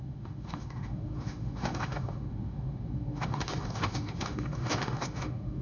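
Cardboard tea box being handled and turned over in the hand: scattered light crackles and clicks over a low steady hum.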